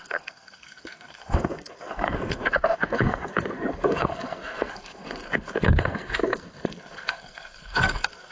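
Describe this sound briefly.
Underwater sound picked up by a camera during a free dive on a coral reef.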